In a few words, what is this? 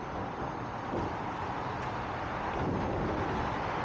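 truck engine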